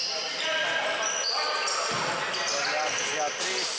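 Basketball game play on a wooden gym floor: sneakers squeaking in short high squeals over and over, with the ball thumping on the floor about two seconds in, echoing in the hall.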